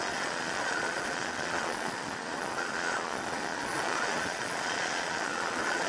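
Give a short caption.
Steady rush of wind and road noise on the microphone of a 2003 Yamaha YZF600R Thundercat sport motorcycle ridden at motorway speed.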